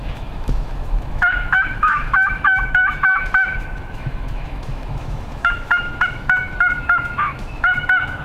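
Turkey calling: two runs of short, evenly repeated yelping notes, about four a second, each run lasting about two seconds with a pause between.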